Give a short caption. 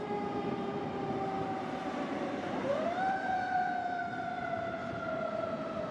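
Fire truck siren.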